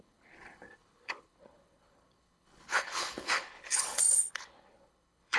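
Metal tools and parts clinking and scraping as they are handled on the steel sawmill frame, then a sharp metallic strike near the end that rings briefly.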